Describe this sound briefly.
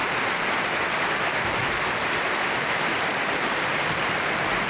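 Large audience applauding in a concert hall.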